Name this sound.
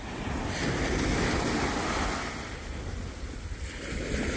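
ocean waves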